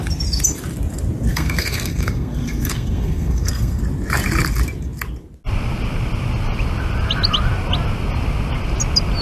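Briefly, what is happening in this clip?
European goldfinches calling with scattered short, high twittering notes: a caged decoy goldfinch luring wild goldfinches to a trap cage.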